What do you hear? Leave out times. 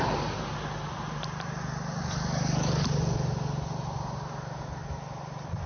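A motor vehicle passing.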